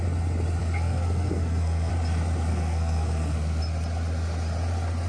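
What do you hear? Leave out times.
Heavy diesel engine of earthmoving machinery running with a steady low drone.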